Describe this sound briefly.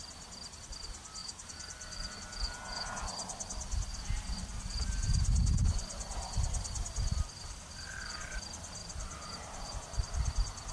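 A cricket chirping in a steady run of evenly spaced, high chirps.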